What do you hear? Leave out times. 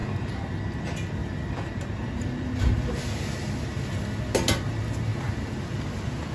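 Steady low rumble of commercial kitchen machinery. Brief plastic handling noise.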